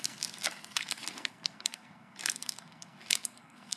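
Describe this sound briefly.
Plastic packaging bags and cardboard boxes being handled during an unboxing.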